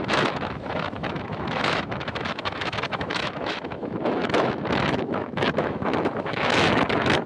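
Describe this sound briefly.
Wind rushing and buffeting the microphone of a camera carried on a moving vehicle, crackling throughout, with road and vehicle noise underneath.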